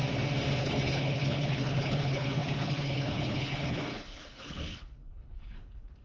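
Hammer drill boring a hole into a concrete wall for a Tapcon screw, running steadily, then stopping a little over three and a half seconds in and winding down, followed by a few light knocks.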